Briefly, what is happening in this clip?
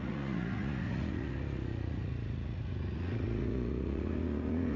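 Ducati Hypermotard 950 SP's 937 cc Testastretta V-twin, fitted with a decat pipe and a remapped ECU, pulling hard and rising in pitch out of the bends. Between the pulls it drops back on the overrun.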